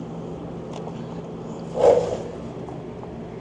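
Chrome footboard assembly of a Honda GL1500 Goldwing being wiggled back by hand, with one short knock a little after halfway, over a steady background hum.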